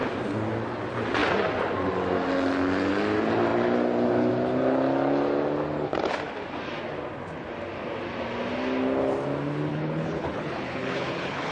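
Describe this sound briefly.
Rally car engine at full throttle.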